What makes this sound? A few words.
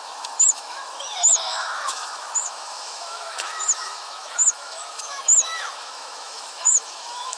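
songbird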